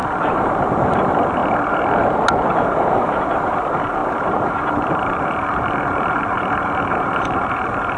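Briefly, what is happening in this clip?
Steady rush of wind over the microphone and tyre noise from a road bicycle riding at speed on wet asphalt, with a few sharp clicks along the way.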